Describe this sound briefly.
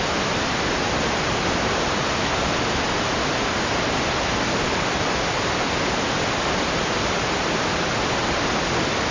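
Loud, steady static hiss from an analog FPV video receiver's audio channel, with no signal coming through: the video link from the aircraft has dropped out.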